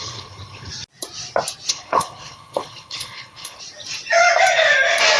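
A rooster crowing once, one long call of about two seconds starting near the end. A few sharp clicks come before it.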